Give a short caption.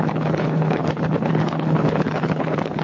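Motorboat engine running steadily under way, a constant low hum, with wind noise on the microphone over it.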